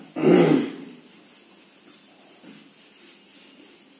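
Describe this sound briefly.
Whiteboard duster wiping marker writing off a whiteboard in separate rubbing swishes.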